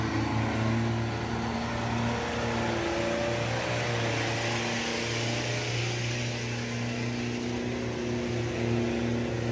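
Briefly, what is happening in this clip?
Diesel engines of a light dump truck and a bus pulling up a steep, rough gravel climb, running hard under load.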